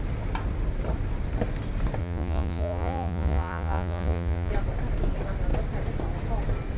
Taipei main Station, Taiwan - Enter the MRT station
SoundWalk, Enter the MRT station, Across the walk to the platform, (Sound and Taiwan -Taiwan SoundMap project/SoundMap20121129-12), Binaural recordings, Sony PCM D50 + Soundman OKM II